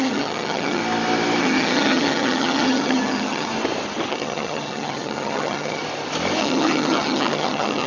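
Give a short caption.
Motorcycle engine running while the bike is ridden, its pitch climbing and dropping several times as the throttle opens and closes, over a steady rush of wind and road noise.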